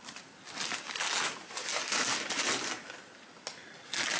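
Plastic snack bags crinkling and rustling as they are handled, in irregular bursts, with a short lull and a single click before louder crinkling starts near the end.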